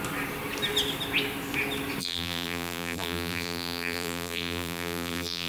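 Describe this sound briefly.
White-throated laughingthrushes calling in a flock: many short, high chirps and brief whistled notes, scattered and overlapping, over a faint steady low hum. One soft knock sounds late on.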